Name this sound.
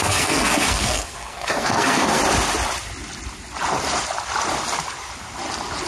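dog splashing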